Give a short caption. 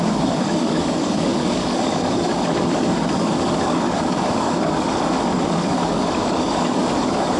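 A 7.5-inch gauge miniature live steam train running along the track: a steady rumble of wheels on rail.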